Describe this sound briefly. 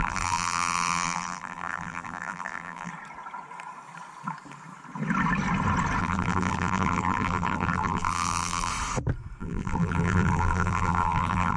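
Scuba regulator breathing underwater: several loud rushes of exhaled bubbles, each ending in a short high hiss of the regulator, with quieter stretches between breaths.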